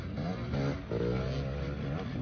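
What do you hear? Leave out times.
Several motorbike engines running and revving at once, their pitch rising and falling over and over.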